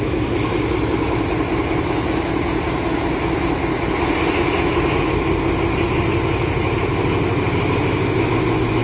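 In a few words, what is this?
diesel locomotive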